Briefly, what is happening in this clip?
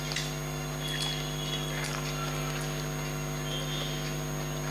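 Steady electrical mains hum, with faint scattered clicks and smacks of food being eaten by hand from a plate.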